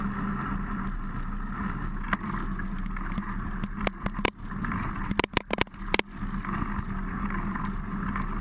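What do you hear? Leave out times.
Steady rumble and wind noise on a bike-mounted action camera's microphone as a mountain bike is ridden.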